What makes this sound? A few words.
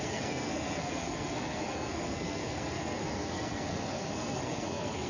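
water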